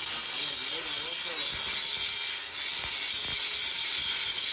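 Electric angle grinder grinding down a weld at a corner joint of a square steel-tubing frame: a steady, high-pitched grinding hiss of the disc on steel. The sound drops away near the end as the grinder comes off the metal.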